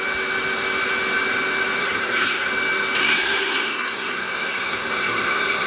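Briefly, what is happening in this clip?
Handheld electric air pump running steadily with a whining tone, blowing air into an inflatable vinyl paddling pool.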